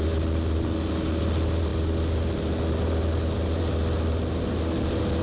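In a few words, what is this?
aircraft engine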